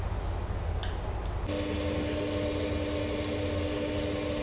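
Steady low electrical hum, joined about one and a half seconds in by a steady mid-pitched drone. A few faint clicks come as a knife cuts through a bread sandwich on a plate.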